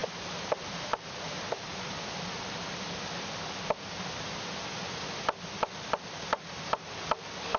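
Knife chopping onion on a wooden cutting board: a few separate chops, then a quick run of about seven near the end, over a steady rush of running water.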